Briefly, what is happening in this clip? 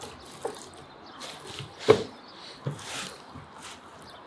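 Hands working spice into raw whole chickens in a metal tray: soft squelching with scattered knocks.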